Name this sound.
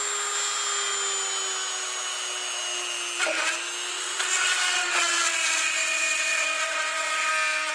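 rotary tool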